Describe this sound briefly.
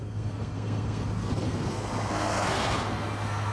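Wind buffeting the camera microphone.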